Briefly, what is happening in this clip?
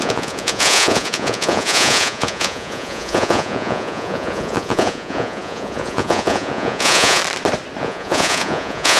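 A 16-shot, 25 mm consumer firework cake firing.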